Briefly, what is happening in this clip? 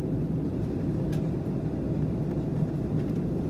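Steady cabin noise inside an Airbus A321 in flight: a low, even roar of the engines and the airflow past the fuselage, with a deep hum running through it.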